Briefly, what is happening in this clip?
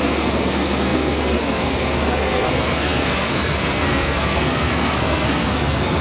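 2006 Istobal M9+ gantry car wash in its main wash cycle.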